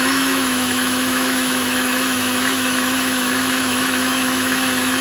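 Kenwood Blend Xtract jug blender motor running at a steady pitch, churning a full jug of fruit-and-milk smoothie. It comes up to speed at once at the start.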